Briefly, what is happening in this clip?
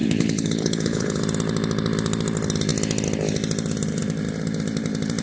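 Ryobi RY3714 14-inch corded electric chainsaw running steadily as it cuts down through a bush stump.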